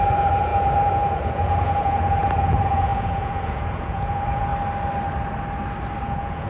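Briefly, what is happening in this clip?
ATR 72-600 twin turboprop on final approach and landing, its Pratt & Whitney PW127 engines and propellers giving one steady high whine over a low rumble.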